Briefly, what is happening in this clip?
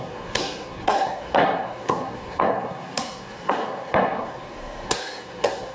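Heavy butcher's cleaver chopping goat meat into pieces on a wooden chopping block.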